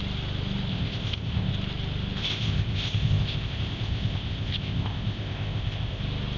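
Steady rush of a shallow, rocky river running over stones, with a constant low rumble beneath it and a few faint clicks or splashes.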